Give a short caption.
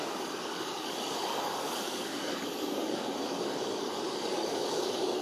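Steady rushing outdoor background noise.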